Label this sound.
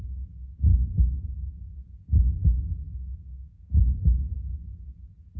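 heartbeat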